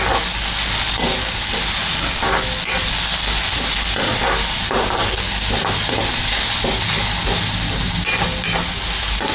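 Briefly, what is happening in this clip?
Sliced onions frying with a steady sizzle in a little hot oil in a kadhai, being sautéed until pink.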